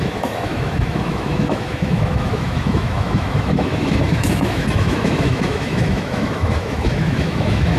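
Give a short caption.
Locomotive-hauled passenger train passing close by: a steady rumble of coaches rolling past.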